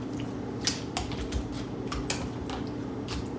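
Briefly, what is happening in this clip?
Fresh rosemary sprigs broken up by hand and rubbed onto raw salmon fillets on a wooden cutting board: scattered small snaps, crackles and soft wet handling sounds at irregular intervals, over a steady low hum.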